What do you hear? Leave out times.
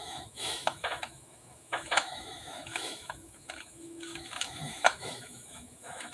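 Irregular light clicks and taps of hard plastic as a stuck battery compartment lid is pried and worked at by hand.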